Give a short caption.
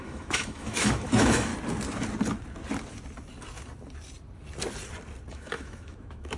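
Rummaging through a cardboard box of items wrapped in crumpled packing paper: the paper crinkles and rustles in irregular bursts, with scattered knocks and clatters of hard pieces being shifted and lifted out.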